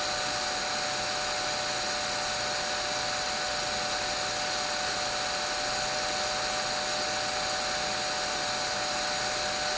Sound effects > Objects / House appliances
MACHAppl-Blue Snowball Microphone, CU Mini Vacuum Cleaner, Turn On, Run, Turn Off Nicholas Judy TDC
A mini vacuum cleaner turning on, running and turning off.
turn-on, Blue-brand, vacuum, mini-vacuum-cleaner, Blue-Snowball, run, turn-off